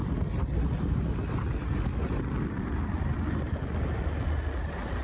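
Hero motorcycle riding along a dirt road: engine running under a loud, steady rumble of wind buffeting the microphone.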